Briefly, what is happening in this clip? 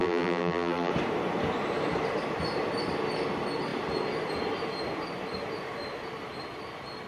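Passenger train coaches rolling past at speed, a steady wheel-on-rail rumble with clicks over the rail joints.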